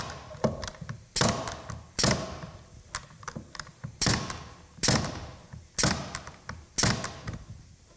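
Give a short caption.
Ridgid 18-gauge pneumatic brad nailer firing nail after nail into a wooden beam.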